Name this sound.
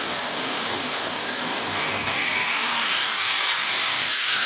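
power tool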